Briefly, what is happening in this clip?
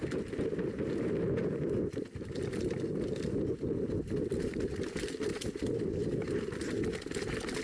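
Mountain bike descending a rough forest singletrack: a loud, continuous rumble from the tyres and frame, with the bike rattling and knocking over roots and bumps.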